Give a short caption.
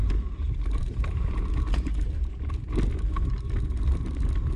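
Mountain bike descending fast on a rough dirt forest trail: heavy wind rumble on the microphone, tyre noise on the dirt, and frequent knocks and rattles as the bike runs over roots and rocks.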